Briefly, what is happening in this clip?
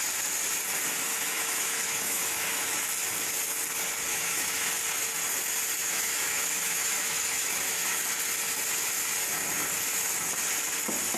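Stick-welding arc of a 3/32-inch 6010 electrode running at 80 A DCEP from a Miller Dynasty, crackling and sizzling steadily through one long bead on mild steel plate.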